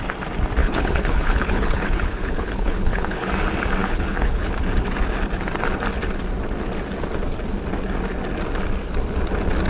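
Wind noise on the microphone over the steady tyre rumble of an electric mountain bike being ridden along, with a few faint clicks.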